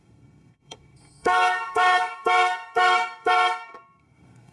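12-volt car horns honking in five short blasts, about two a second, starting one and a half seconds in. They are switched on and off by a relay driven from the alarm clock's beeper output.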